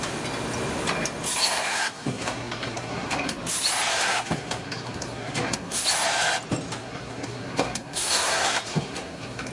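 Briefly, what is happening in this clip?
Cold forging press with automatic transfer running through its cycles.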